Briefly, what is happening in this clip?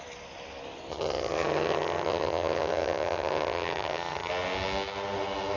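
Street traffic going by close.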